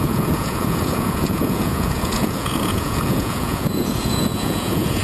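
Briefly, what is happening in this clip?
Wind rushing over the microphone of a handlebar-mounted action camera on a moving bicycle, mixed with the steady rumble of tyres and surrounding city traffic.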